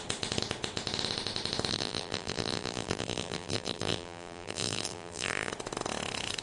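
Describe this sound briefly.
A very long fart.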